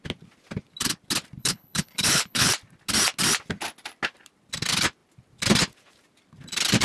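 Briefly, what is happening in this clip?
Woodworking assembly sounds in many short, choppy bursts: pine blocks and 2x3s knocking and sliding on a table, a quick-grip bar clamp clicking as it is tightened, and brief runs of a cordless drill driving screws.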